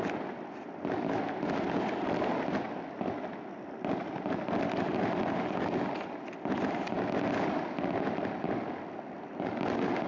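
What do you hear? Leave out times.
Aerial fireworks display: a continuous barrage of shell bursts, many sharp bangs close together, with crackling and a steady rumble between them that never lets up.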